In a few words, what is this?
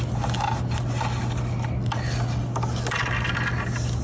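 plastic toys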